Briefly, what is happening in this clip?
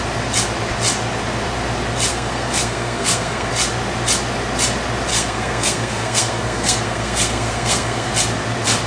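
Honekiri knife slicing a pike conger (hamo) fillet in fine, even strokes, cutting through its many small bones.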